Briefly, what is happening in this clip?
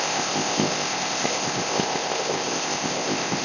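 20U industrial zig-zag sewing machine running at speed, its needle stitching free-motion embroidery through fabric stretched in a hoop.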